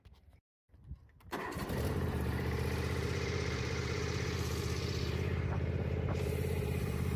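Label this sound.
lawn mower engine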